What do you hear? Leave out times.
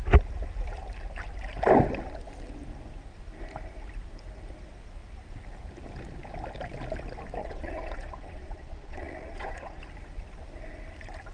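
Muffled underwater water noise picked up through a GoPro Hero 3+ Black's waterproof housing: steady sloshing and gurgling with faint crackle.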